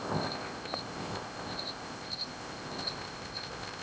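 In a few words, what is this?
cricket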